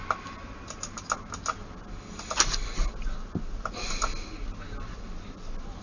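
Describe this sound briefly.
Typing on a computer keyboard.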